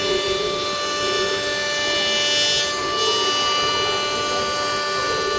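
CNC router spindle running at speed, its bit cutting into a wooden door panel: a steady whine of several tones over the noise of the cut.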